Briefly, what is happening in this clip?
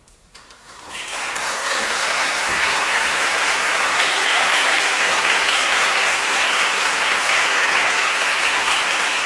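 Audience applauding in a reverberant hall.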